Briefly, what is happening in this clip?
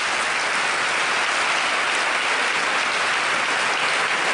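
Large crowd applauding, a steady, even wash of clapping that holds level throughout.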